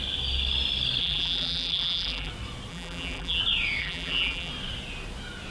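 Nightingale singing: a rapid buzzing trill for about two seconds, then after a short pause a few sharp notes sliding down in pitch.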